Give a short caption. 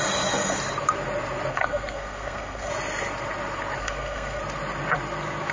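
Underwater ambience picked up by a diving camera.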